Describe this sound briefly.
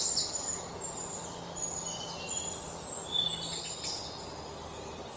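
Small birds chirping and twittering.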